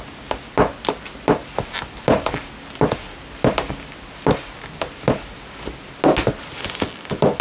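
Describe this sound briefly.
Black stiletto high-heel pumps clicking on a wooden floor in slow, gentle steps.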